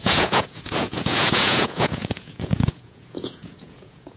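Chewing a bite of pizza crust close to the microphone: loud, noisy chewing for about the first three seconds, then quieter.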